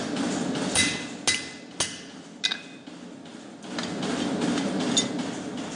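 Hand hammer blows on steel at the anvil as a forged collar is worked over a tool: four sharp, briefly ringing strikes in the first three seconds and a fifth near the end. A steady low hum of workshop machinery runs underneath, dropping away during the blows.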